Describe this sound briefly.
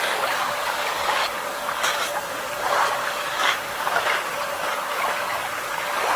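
Small waves lapping at a sandy lakeshore, a soft uneven wash, with a few faint clicks scattered through it.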